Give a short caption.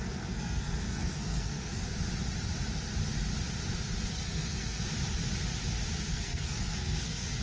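Mountain stream and waterfall rushing and splashing over rocks: a steady, deep rush of water that runs on without a break.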